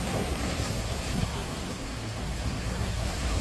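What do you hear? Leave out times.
Small sea waves washing over a rocky shoreline as a steady wash, with wind rumbling on the microphone.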